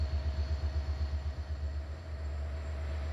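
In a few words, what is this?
diesel locomotive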